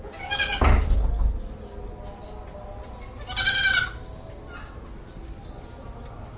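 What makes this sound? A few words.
animal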